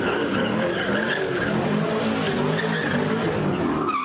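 Sixth-generation Chevrolet Camaro doing donuts: its engine is held high, the revs rising and falling, while the rear tyres skid and screech on the pavement. The revs ease briefly near the end.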